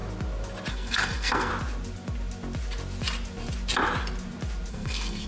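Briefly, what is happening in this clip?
Kitchen knife cutting a red bell pepper on a wooden cutting board, with a few sharp knocks of the blade against the board at uneven intervals.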